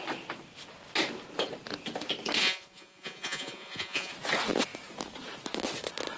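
Wooden toy trains and track pieces clacking and knocking as a toddler handles them on a wooden train table. The clicks come irregularly, with a louder knock about two and a half seconds in.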